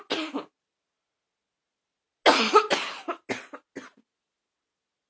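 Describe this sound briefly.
A person's harsh, barking cough in three fits.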